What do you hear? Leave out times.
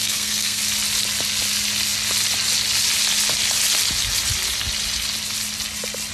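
Flour-coated sardines frying in hot oil over a wood fire.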